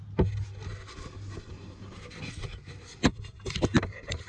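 Handling noise from a camera being moved and wedged into a truck's engine bay: a knock about half a second in, then a quick run of sharp knocks and scrapes near the end as it bumps against engine parts, over a steady low hum.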